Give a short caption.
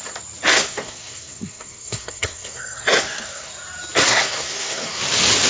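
An oil palm harvesting pole's blade knocking and scraping against the fruit stalk and fronds high in the palm crown.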